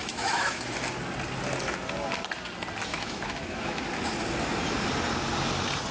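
Busy outdoor ambience: a steady wash of street traffic noise under scattered voices and chatter, with a few sharp knocks.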